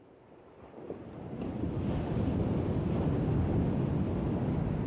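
Ocean surf: a wave breaking and washing in, swelling about a second in, holding, then easing off near the end, with wind on the microphone.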